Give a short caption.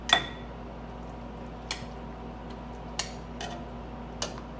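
Metal kitchen tongs clinking against a glass bowl and a stainless steel stockpot as peeled potato halves are lifted out of the bowl and put into the pot. About ten sharp clinks come at irregular intervals, each with a short ring.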